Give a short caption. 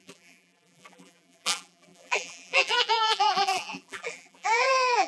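A baby laughing hard in several bouts of quick, high-pitched pulses.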